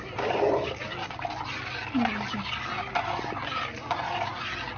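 Spoon stirring rice, milk and sugar in a metal pot: a steady swishing with small scrapes.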